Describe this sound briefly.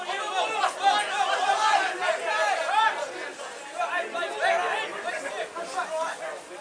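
Several voices shouting and calling over one another, the chatter of players and supporters around a rugby ruck, with no single voice clear.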